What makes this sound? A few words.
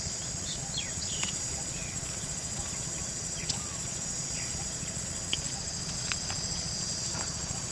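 insects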